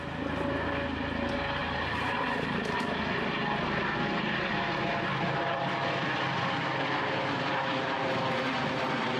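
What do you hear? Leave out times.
US Coast Guard HH-65 Dolphin (Eurocopter AS365 Dauphin) twin-turbine helicopter flying past: steady turbine whine and rotor noise.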